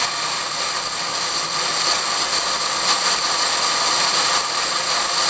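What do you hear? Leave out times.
Wind rushing over a camera sealed in a waterproof case on the hood of a Pontiac Fiero at track speed.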